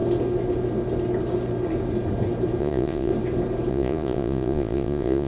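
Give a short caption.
Steady low hum that does not change, with faint scattered ticks.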